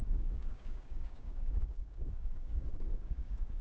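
Wind of about 20 to 25 miles an hour blowing across the camera microphone: a loud, uneven low rumble.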